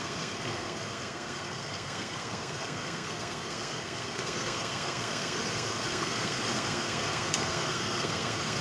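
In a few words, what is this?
rain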